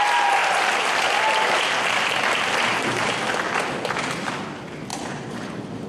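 Theatre audience applauding, fading away over the first four or five seconds, with a few higher calls over the clapping near the start. A single thump comes about five seconds in.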